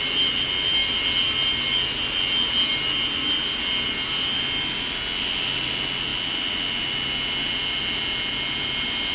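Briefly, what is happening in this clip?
Water-cooled chillers running: a steady machine drone with constant high whining tones over a hiss, with a few brief swells of hiss.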